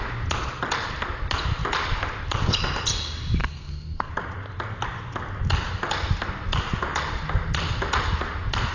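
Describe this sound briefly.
Table tennis rally.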